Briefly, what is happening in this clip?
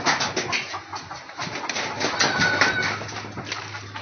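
Pigeons cooing in a backyard coop, with scattered short clicks and rustles.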